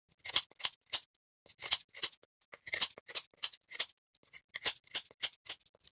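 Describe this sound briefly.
Large scissors snipping off burlap trimmings: many faint, short snips in quick succession.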